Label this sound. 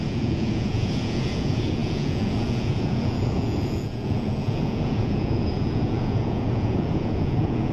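train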